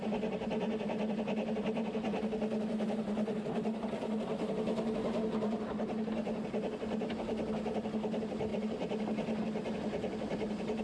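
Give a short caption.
Dolgoch, the Talyllyn Railway's narrow-gauge 0-4-0 well-tank steam locomotive, running with its train, heard from aboard: a steady mechanical rumble with a low hum under it, even throughout.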